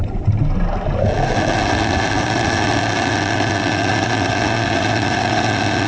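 Steady motor drone heard underwater. It takes over from a rougher, clicking rumble about one and a half seconds in and then holds even.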